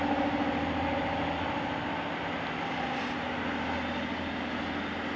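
Class 142 Pacer diesel multiple unit idling at a platform: a steady drone from its underfloor diesel engines with a constant hum.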